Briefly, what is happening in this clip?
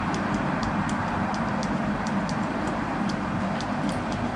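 Typing on a smartphone touchscreen keyboard.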